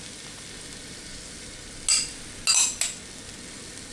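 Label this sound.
spoon and glass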